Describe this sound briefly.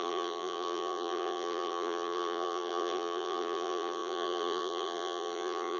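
Electric mixer's motor running steadily with a constant whine as its twin metal beaters churn cookie batter.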